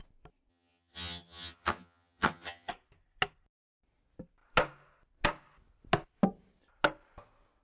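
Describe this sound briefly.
Hand tools working green wood: short runs of sharp knocks and taps on wood, with rasping and rubbing scrapes between them.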